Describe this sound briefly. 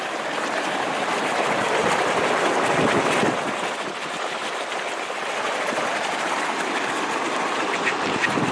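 Steam and boiling water rushing from a volcanic hot-spring vent.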